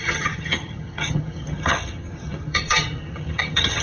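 A steel bolt pushed by hand through the lined-up holes of a steel post and bracket: light metal rubbing with a few clinks, the sharpest about two and a half seconds in.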